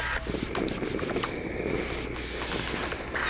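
Household iron pressing and sliding over a quilted fabric seam on a pressing mat: soft rustling and sliding, with a sharp click at the start and another about half a second in.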